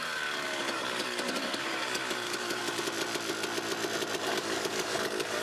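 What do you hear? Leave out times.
Dirt bike engine being revved over and over while standing still.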